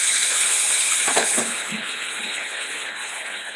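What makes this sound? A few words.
frying oil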